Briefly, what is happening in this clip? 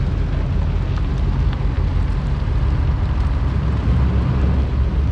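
Vehicles driving slowly on a road: a steady low engine and road rumble, heard from inside the cab of the following vehicle.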